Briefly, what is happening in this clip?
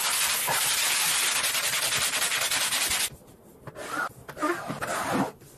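Household gadgets being handled, with scattered clicks, taps and rubbing. Two stretches of steady hissing are the loudest part.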